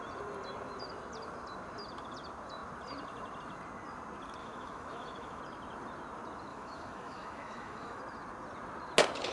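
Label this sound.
gunshot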